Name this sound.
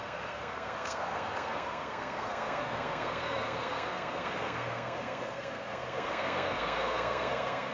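traffic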